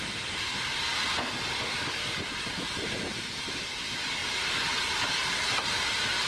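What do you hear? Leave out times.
Hunslet 0-6-0 saddle-tank steam locomotive running along the line: a steady hiss of steam over the rumble of wheels on the track.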